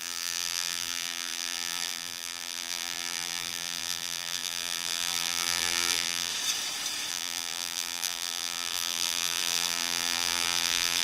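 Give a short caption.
Suzuki LTZ 400 quad's single-cylinder four-stroke engine under way, with wind rushing on the microphone.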